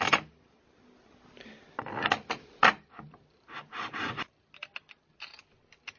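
Screws, washers and twist nuts being fitted to mount fence faces on an aluminum router-table fence extrusion. Three short bouts of scraping and rattling handling noise give way to a quick run of small clicks over the last couple of seconds.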